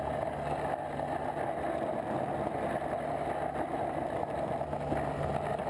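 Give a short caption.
Engine of a snow-plowing vehicle running steadily under load as its orange blade pushes through deep snow.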